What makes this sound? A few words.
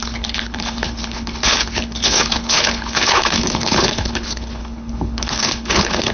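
card pack wrapper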